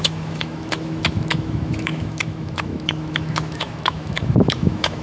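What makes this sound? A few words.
dry leaves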